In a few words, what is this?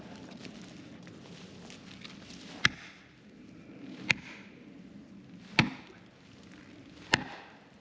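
axe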